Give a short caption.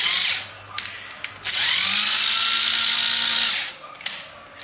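National EZ7206 cordless impact driver running free with no screw, trigger squeezed several times.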